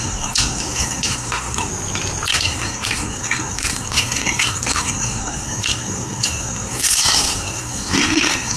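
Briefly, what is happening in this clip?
Close-up eating sounds: biting into and chewing fried chicken pakora, a steady run of short wet mouth clicks and crunches.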